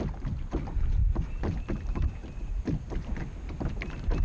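A canoe being paddled: small splashes and drips from the paddle and water lapping against the hull, a scatter of light ticks and splashes.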